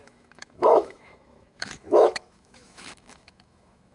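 A dog barking: two loud single barks a little over a second apart, with a couple of fainter ones around them.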